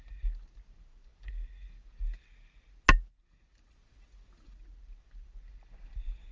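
Water and wind rumbling low against a small fishing boat's hull, with a spinning reel's crank whirring in short spells near the start, around one and a half to two and a half seconds in and again near the end. One sharp click about three seconds in is the loudest sound.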